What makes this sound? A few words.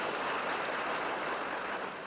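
audience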